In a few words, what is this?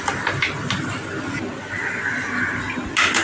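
spoon and glass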